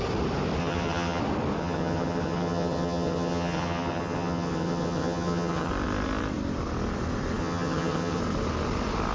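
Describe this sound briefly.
Kawasaki KLX250S's single-cylinder four-stroke engine running at city cruising speed, its pitch rising and falling, under heavy wind noise on the helmet-camera microphone. Other motorcycles in the group add their engines around it.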